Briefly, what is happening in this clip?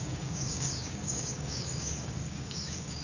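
A steady, high-pitched insect drone, with short bird chirps scattered throughout.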